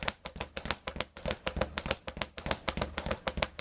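Speed bag being punched in the linking technique, struck on both sides in a steady rhythm, the bag rebounding off its board in a fast, continuous run of sharp knocks.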